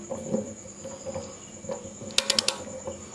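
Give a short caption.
A hand ratchet clicking in short runs, with knocks of metal on metal, as it tightens the screws of a motorcycle fuel-tank lock onto the tank. A cricket chirps on in the background as a steady high tone.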